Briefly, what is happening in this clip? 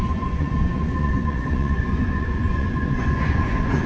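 Freight train of gondolas, tank cars and covered hoppers rolling steadily past, with a continuous rumble of steel wheels on rail.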